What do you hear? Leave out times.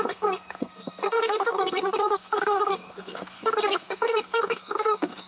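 A garbled, speech-like voice in short syllables over a steady low hum.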